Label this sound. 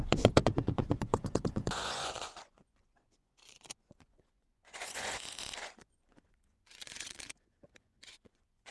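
power drill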